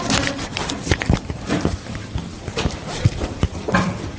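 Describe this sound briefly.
Scattered light knocks and clicks from people moving about and handling equipment at a presenter's desk.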